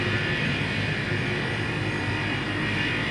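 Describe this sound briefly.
A steady rushing noise, even in level throughout, with no clear beat or pitch.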